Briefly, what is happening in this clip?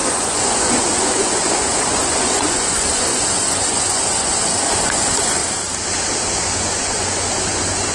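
Steady outdoor ambience.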